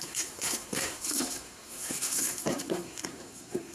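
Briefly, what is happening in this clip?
Irregular metallic clanks, rattles and knocks as a Champion portable generator is moved into place on concrete and a heavy extension cord is handled and plugged into it. The generator's engine is not heard running.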